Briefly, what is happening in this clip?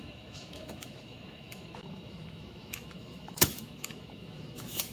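Light ticks and taps of a soldering gun and tools working loose wires on an amplifier circuit board.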